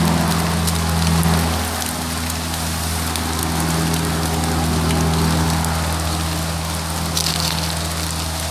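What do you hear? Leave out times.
Footsteps and rustling in dry leaf litter and chestnut burrs, with scattered sharp crackles, over a steady low mechanical hum in the background.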